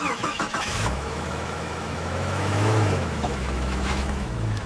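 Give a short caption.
A car driving, heard from inside the cabin.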